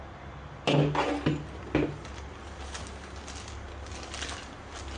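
Tools and parts being handled on a folding worktable: a quick cluster of knocks and clatter about a second in, a single sharp knock near two seconds, then faint handling noise.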